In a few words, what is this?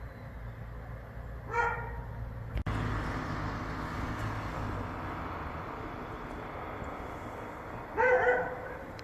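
dog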